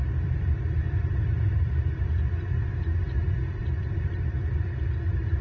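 Steady low rumble of outdoor background noise picked up by the nest camera's microphone, wavering in level without a break.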